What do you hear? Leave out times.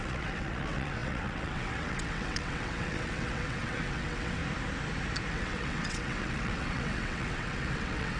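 Steady machine noise from a glass-cutting machine, with a few light, sharp clinks as small cut glass strips are handled on its bed, and a couple of soft knocks late on.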